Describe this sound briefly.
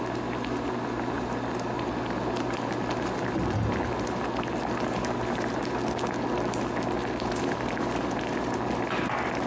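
Peach and date jam boiling vigorously in a pan, a steady bubbling with a few brief louder clicks.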